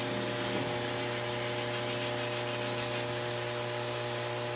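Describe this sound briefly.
Steady hum of an OMTech CO2 laser engraver powered on, its fans and pumps running with several steady tones.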